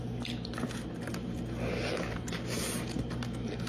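A person biting into and chewing a mouthful of cheeseburger close to the microphone: soft wet mouth clicks, with a louder stretch of biting and chewing about two seconds in.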